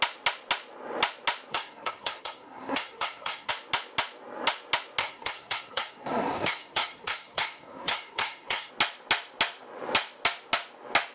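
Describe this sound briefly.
Hand hammer striking a red-hot steel rod on a small steel anvil, forging the square point of an awl.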